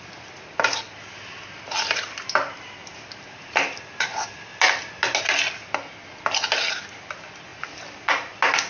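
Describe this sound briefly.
Steel spoon stirring prawns through a thick yogurt-spice marinade in a plastic bowl.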